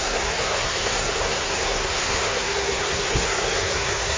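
A steady, even hiss, with one faint click about three seconds in.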